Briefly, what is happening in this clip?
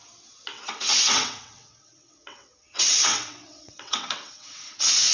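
Aluminium pressure cooker's weight valve releasing steam in five loud hissing bursts, the last one the longest, with a few faint ticks before the first.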